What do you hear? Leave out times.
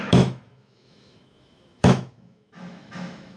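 A metal screwdriver prying and scraping at the oil seal in the centre of a motorcycle magneto stator plate, in repeated short strokes.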